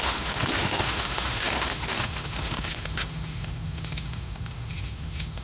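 Dry leaf litter rustling and crackling under hands as a small mushroom is cut and picked. A run of sharp crackles comes in the first half, then quieter handling, with a faint steady high tone behind it.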